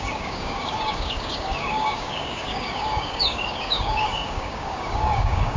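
Wild birds chirping and singing, one repeating a short arched note about once a second, with faint low rumbles and a couple of soft thumps in the second half.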